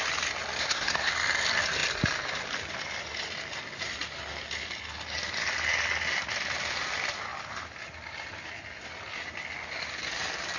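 Battery-powered TrackMaster Diesel 10 toy engine running along its plastic track: a small electric motor and gears whirring and rattling, somewhat quieter in the last few seconds.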